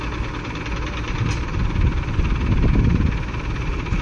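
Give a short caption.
Diesel engine of a Hydra 12-ton pick-and-carry crane running steadily while it holds a heavy steel frame on its hook.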